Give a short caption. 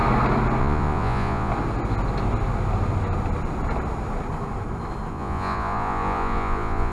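Irisbus Citelis CNG city bus driving, heard from the driver's cab.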